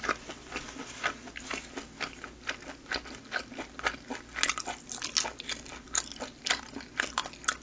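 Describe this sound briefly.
Biting and chewing of sausages with snappy casings, a dense run of sharp snaps and wet clicks.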